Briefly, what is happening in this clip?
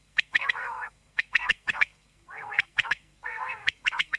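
Common quail calling: repeated short, sharp notes in quick groups of two or three, mixed with a few longer, wavering lower notes.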